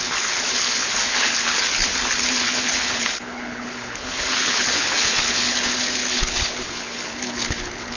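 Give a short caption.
Shark Navigator XL upright vacuum running: a steady motor hum under a hissing rush of air, with a constant crackle and ticking of glitter and grit being sucked up off the carpet.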